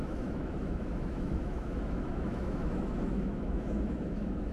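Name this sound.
subway train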